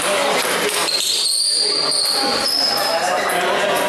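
A few sharp clicks of a table tennis ball on bat and table, in a large echoing hall full of chatter, with a drawn-out high squeak about a second in.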